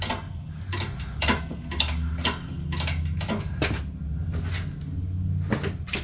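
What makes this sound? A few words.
hydraulic press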